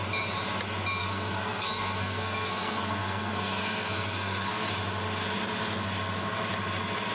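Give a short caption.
Diesel-electric locomotives running through a rail yard.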